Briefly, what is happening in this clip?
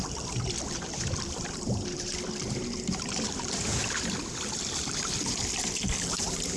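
Small fishing boat afloat: a steady hiss of wind and water with scattered light knocks and clicks.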